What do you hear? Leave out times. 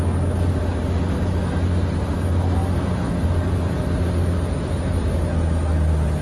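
Cirrus SR22's six-cylinder piston engine and propeller droning steadily, heard from inside the cabin as the plane lands and rolls down the runway.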